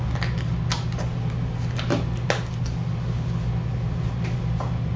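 A steady low hum with about half a dozen sharp clicks and taps scattered over it.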